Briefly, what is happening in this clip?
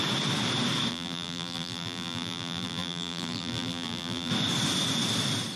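Outdoor ambience.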